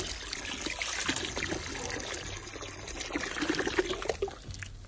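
Water from a garden hose pouring and splashing into a plastic bin already part-filled with water and wood ash. The stream fades near the end.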